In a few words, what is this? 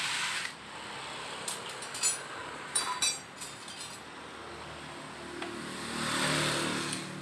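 hand tools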